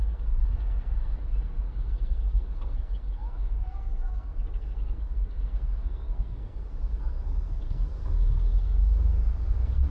all the mornings of the ... - mar 26 2013 tue
Maribor, Slovenia, 26 March 2013